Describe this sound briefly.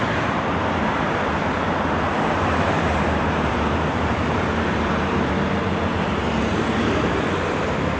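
Steady traffic noise from a busy multi-lane highway: a constant wash of tyre and engine noise from many passing cars and buses, with no single vehicle standing out.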